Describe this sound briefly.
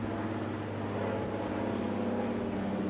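Single-engine floatplane flying past.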